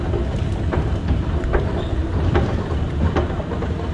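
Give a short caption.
Escalator running.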